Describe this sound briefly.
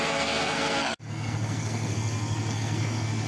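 Laverda combine harvester running with a steady mechanical drone.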